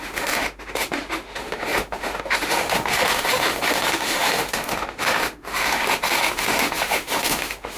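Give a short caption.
Scissors cutting through a brown kraft-paper mailer bag, the stiff paper crinkling and crackling as it is snipped and handled.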